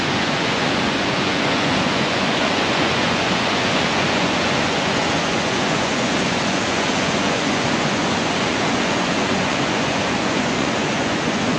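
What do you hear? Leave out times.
Steady, unbroken rush of whitewater from the Niagara River rapids.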